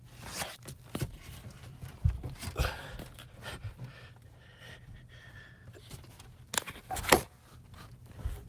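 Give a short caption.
A man breathing hard and panting close to the microphone as he crawls through a tight attic.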